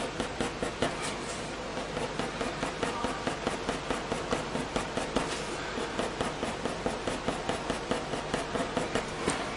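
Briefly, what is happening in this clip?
Graphite pencil shading on hot-press watercolour paper.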